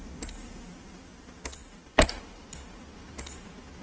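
Computer mouse button clicks: a few faint ones and one sharper click about two seconds in.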